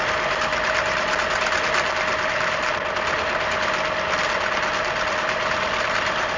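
Sewing machine running at steady speed: a steady whine under a rapid, even clatter of stitching.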